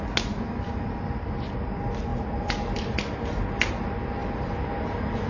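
Flip-flop footsteps on asphalt: a handful of light, sharp slaps spaced irregularly, stopping about three and a half seconds in, over a faint steady hum.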